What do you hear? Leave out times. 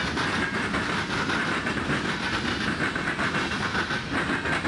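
Freight cars of a manifest train rolling past, their steel wheels clattering steadily over the rail joints and diamond crossing.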